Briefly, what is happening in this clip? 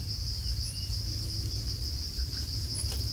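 Insects trilling in a steady, high, unbroken drone, over a constant low rumble.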